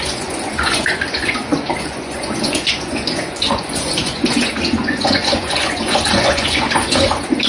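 Kitchen tap running into the sink while hands rinse a fish under the stream, with uneven splashing throughout.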